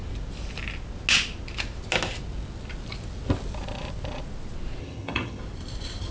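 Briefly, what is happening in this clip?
Scattered metallic clicks, light knocks and a short scrape as a small brass burner is fitted into the firebox of a model hot-air engine and worked with a hand tool.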